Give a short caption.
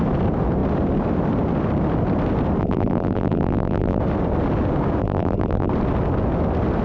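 Steady wind rumble on the microphone over road and engine noise from a vehicle driving at a constant pace.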